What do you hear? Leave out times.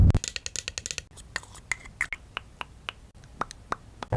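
A quick string of close-miked ASMR trigger sounds.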